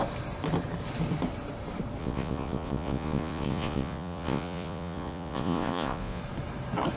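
A scrub sponge being rubbed hard over a small die-cast metal toy car on a plastic tray, stripping paint softened by paint remover: irregular scrapes, knocks and rubbing, with louder scrapes about five and a half and seven seconds in.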